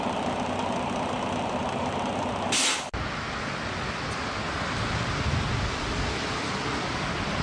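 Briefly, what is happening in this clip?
Steady rushing noise of highway traffic and wind in a snowstorm.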